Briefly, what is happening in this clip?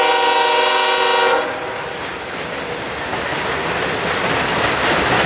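Norfolk Southern freight diesel locomotive sounding its multi-chime air horn in the long, long, short, long grade-crossing signal as it passes close by, over the low rumble of its diesel engine and a thin high wheel squeal.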